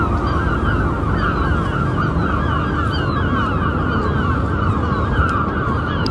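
A flock of gulls calling continuously, many short falling calls overlapping one another, over a low rumble.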